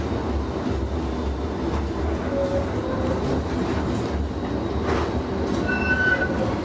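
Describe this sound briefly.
Steady low rumble of a Duewag Pt-type light-rail tram car running, heard from inside the passenger compartment, with scattered clicks from the wheels over the track.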